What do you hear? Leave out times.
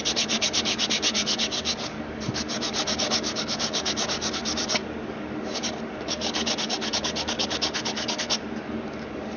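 Sanding block rubbing dried body filler on a plastic model hard-body fender by hand, in quick back-and-forth strokes.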